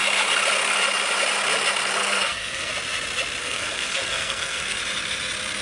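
Handheld electric drill with a long mixing paddle running steadily, churning milkshake in a large metal pot. Its sound changes abruptly and drops a little about two seconds in.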